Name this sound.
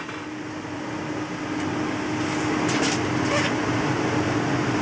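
machine fan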